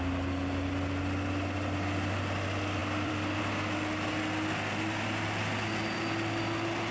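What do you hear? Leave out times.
Hino 500 truck towing a loaded trailer driving past.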